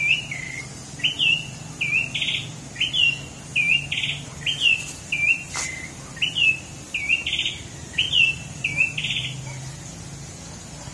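A bird calling over and over: short chirping notes, some followed by brief buzzy trills, about one or two a second. The calls stop about nine seconds in. A steady low hum runs underneath.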